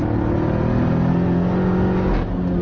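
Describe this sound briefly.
Mazda MX-5 NB's swapped-in 6.0-litre LS2 V8 running hard, its revs climbing and dropping with throttle and gear changes.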